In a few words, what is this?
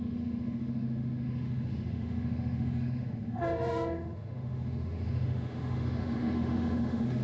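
train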